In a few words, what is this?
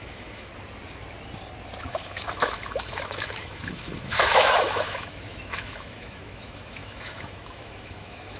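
cast net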